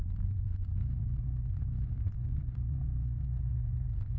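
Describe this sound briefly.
Dirt bike engine running close to the microphone while riding, its pitch rising and falling with the throttle.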